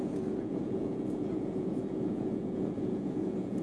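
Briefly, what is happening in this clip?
Steady cabin noise inside a Boeing 737-800 descending to land: its CFM56 turbofan engines and the air rushing past the fuselage make a dense, even rumble with a low steady hum running through it.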